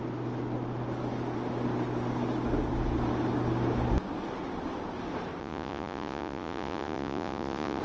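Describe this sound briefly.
Boat engine drone mixed with waves and wind buffeting the microphone.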